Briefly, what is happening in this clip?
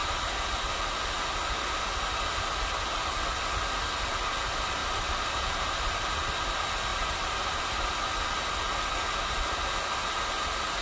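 Hot-air gun running steadily while heating plastic: an even blowing hiss with a constant fan whine.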